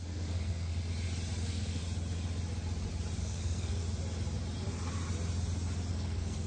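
A motor running steadily: an even low hum with a broad hiss over it.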